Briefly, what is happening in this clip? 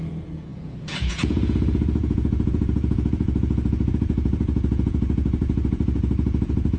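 Honda CBR150R single-cylinder engine running loud through a carbon-fibre Yoshi RS5 slip-on exhaust.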